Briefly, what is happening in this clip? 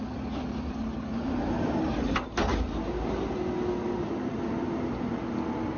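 Mack LR garbage truck running with the Curotto Can arm at work. The engine revs up and drops back several times as the hydraulics lift and dump the can over the cab.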